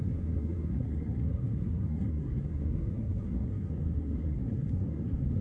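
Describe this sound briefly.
Steady low rumble of airliner cabin noise from engines and rushing air, heard from a window seat over the wing in flight.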